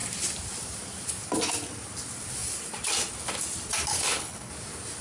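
Folded paper slips rustling in a plastic party cup as a hand rummages and draws one out, then crinkling as the slip is unfolded: a few short, crisp rustles and clicks.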